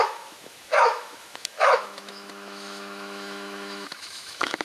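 Hunting huskies barking at a sable treed in a pine, three loud barks about a second apart. The barking stops, a faint steady tone is held for about two seconds, and a few sharp clicks follow near the end.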